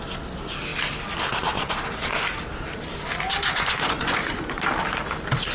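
Newspaper pages rustling and crackling as they are handled and turned, in short scattered crackles that come thicker in the second half.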